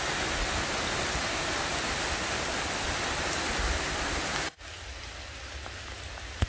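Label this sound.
rain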